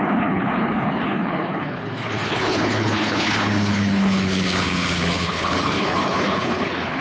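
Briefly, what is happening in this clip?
Airbus A380 jet engines rumbling as it climbs away after take-off.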